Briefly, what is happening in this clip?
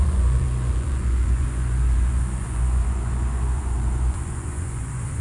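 Steady low mechanical hum from a running machine.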